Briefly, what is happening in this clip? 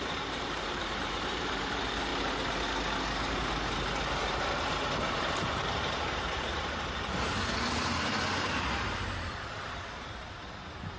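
Scania P400 tipper truck's diesel engine idling steadily, a low rumble.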